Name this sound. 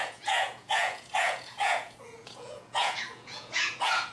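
puppy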